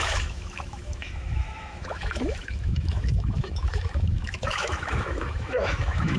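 Hooked northern pike thrashing at the surface beside a boat, splashing and sloshing water. The loudest splash comes right at the start, with more splashing around the middle and near the end, over a steady low rumble.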